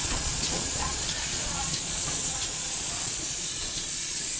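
Steam hissing from GWR 57xx-class pannier tank 5764 as it draws its train slowly past, with occasional light clicks from the wheels of the train.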